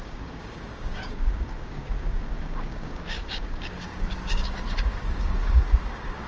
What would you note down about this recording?
Birds and cars around the pound